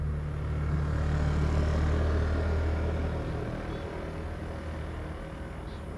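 A motor scooter passing on the road: its engine grows louder, is loudest about one and a half to two and a half seconds in, then fades, over a low steady hum. A few short high chirps near the end.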